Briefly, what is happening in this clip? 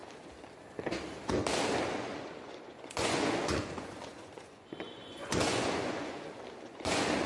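A 30-shot sky shot fireworks cake (Elephant Brand 'Night India') firing in sequence.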